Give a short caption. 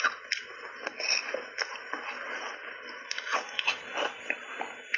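Ice cubes coated in matcha powder being bitten and chewed.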